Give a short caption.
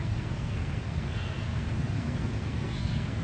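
Outdoor pond-side ambience.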